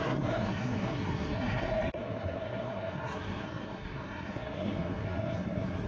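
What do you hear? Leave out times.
Helicopter flying overhead: a steady engine drone and whine over an outdoor street noise haze.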